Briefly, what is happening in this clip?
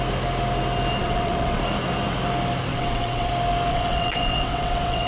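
LTG Link 620M diesel multiple unit standing with its engine idling: a steady low hum with a constant mid-pitched tone.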